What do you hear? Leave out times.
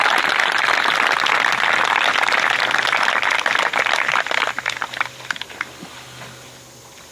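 Crowd clapping.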